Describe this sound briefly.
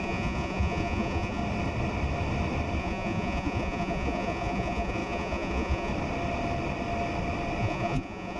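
Keio Line commuter train heard from inside the carriage as it runs into a station and slows to a stop: a steady rumble of wheels and running gear, with a thin steady high tone over it.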